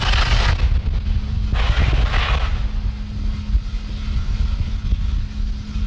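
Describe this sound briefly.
Pad microphone ambience beside a fuelled Falcon 9 rocket venting liquid-oxygen boil-off.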